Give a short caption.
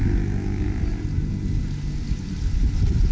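Road traffic on a waterfront street.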